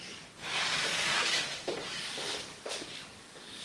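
Crisp meringue-and-toasted-almond cake layer crackling and rustling under hands pressing it gently onto the cream filling, loudest about one and a half seconds in, followed by a few small soft knocks.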